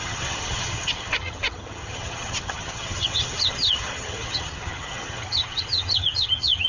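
Finch chirping: a few short falling chirps midway, then a quick run of about ten falling notes near the end, over a steady high hiss.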